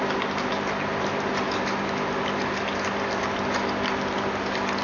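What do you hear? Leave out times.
Miniature schnauzer lapping and chewing wet, mushy raw food from a stainless steel bowl: steady wet slurping with many small scattered clicks, over a constant hum.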